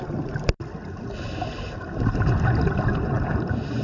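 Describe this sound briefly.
Scuba diver breathing through a regulator underwater, heard through the camera housing.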